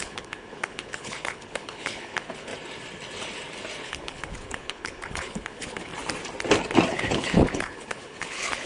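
Cardboard shipping carton being handled and pulled open, with rustling, scraping and scattered small clicks. A louder burst of scrapes and knocks comes about six to seven seconds in.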